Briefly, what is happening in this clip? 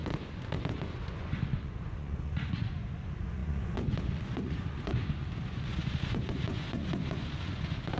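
Fireworks display.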